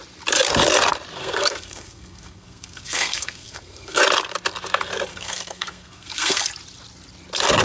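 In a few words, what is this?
water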